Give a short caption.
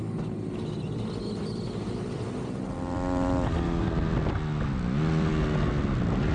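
Pit bike's single-cylinder four-stroke engine, a Honda CRF150R, revving up and dropping over and over as the rider accelerates out of corners and shuts off into them.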